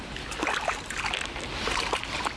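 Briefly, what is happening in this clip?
A hooked crucian carp thrashing at the water surface as it is reeled in on a float rod, making repeated irregular splashes.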